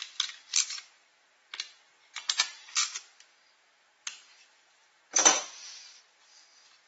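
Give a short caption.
Metal parts of a vintage Sears Kenmore hair dryer clicking, scraping and clinking as they are handled and fitted back into its metal housing.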